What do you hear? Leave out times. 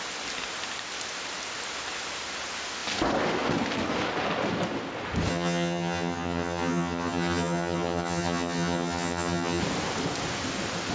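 Heavy rain falling steadily.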